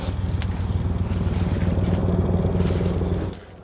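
A motor-driven machine running steadily with a low hum and a rough, grating noise, stopping abruptly about three and a half seconds in.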